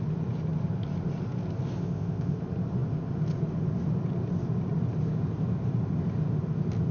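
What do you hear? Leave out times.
Steady low rumble of a car's engine and tyres on the road, heard inside the cabin while driving.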